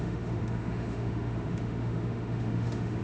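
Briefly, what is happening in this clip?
Steady low background hum.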